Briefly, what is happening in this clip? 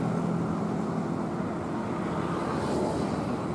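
Steady road traffic noise, with the low hum of heavy engines swelling and fading several times.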